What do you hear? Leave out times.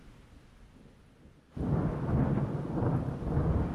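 Thunderstorm.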